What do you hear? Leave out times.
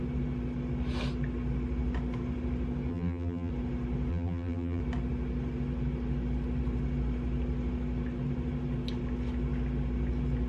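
A steady machine hum with a strong constant low tone, unchanging throughout.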